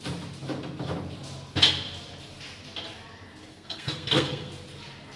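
Hard plastic knocking and scraping as a lowdown flush pipe is worked onto the outlet under a plastic toilet cistern, with two louder knocks, about one and a half seconds in and again near the end.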